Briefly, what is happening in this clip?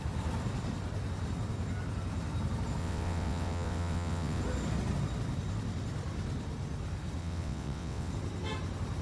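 Veteran car engine idling steadily at a standstill, a low, even pulsing note.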